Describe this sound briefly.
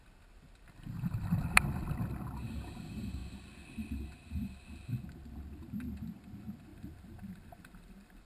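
Heard underwater.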